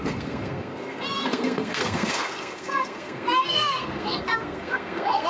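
Children's high-pitched voices calling out several times over water splashing, as a large fish thrashes in a shallow pond tank.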